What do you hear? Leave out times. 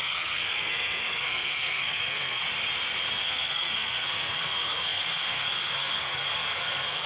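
Sound decoder in a model Western-class diesel-hydraulic locomotive playing its engine sound through a small speaker as the train runs.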